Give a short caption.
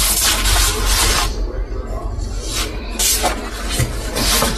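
Sheets of thick patterned scrapbook paper handled and slid over one another, giving a few soft, faint rustles.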